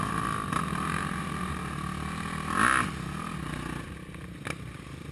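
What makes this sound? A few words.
engine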